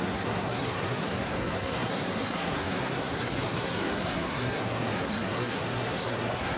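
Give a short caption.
Outdoor background hiss with small birds chirping faintly: short, high, scattered chirps, one a quick down-and-up glide.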